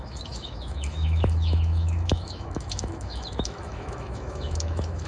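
Liquid leaking from a small hole in a car's gas tank and dripping onto a steel diamond-plate deck, in scattered sharp drips. Birds chirp in the background, and a low hum comes and goes.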